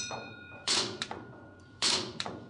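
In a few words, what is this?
gunshot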